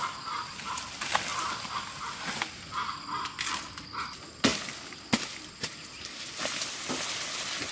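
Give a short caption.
Machete cutting purple sugar cane stalks: irregular sharp cracks and knocks, with the dry cane leaves rustling and swishing as stalks are cut and moved.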